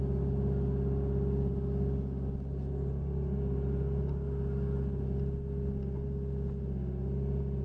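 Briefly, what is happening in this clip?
Hitachi Zaxis 60 USB mini excavator's diesel engine running at a steady working speed, heard from inside the cab while the boom and bucket dig.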